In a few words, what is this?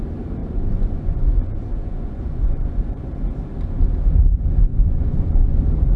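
car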